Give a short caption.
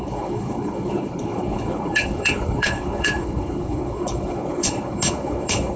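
Blacksmith's hand hammer striking hot steel held in tongs on an anvil, in several bursts of blows, each with a bright metallic ring.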